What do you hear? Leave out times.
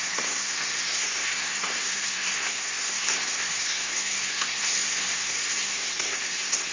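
Chicken pieces sizzling in hot oil in a kadai on a gas stove, with a metal spoon scraping and clinking against the pan as they are stirred.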